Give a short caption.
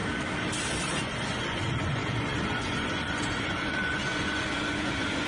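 Steady machinery noise of an automated forging line running, with motors and drives humming and a few faint steady tones.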